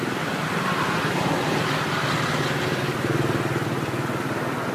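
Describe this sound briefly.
Motor traffic passing by. A steady low engine hum is joined by a run of vehicles that each swell up and fade away, about four or five passes.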